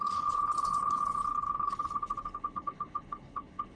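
Wheelofnames.com spinning-wheel tick sound played through a laptop's speakers. Rapid ticks blur together at first, then slow and spread out as the wheel winds down.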